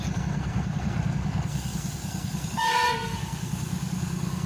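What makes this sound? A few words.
diesel locomotive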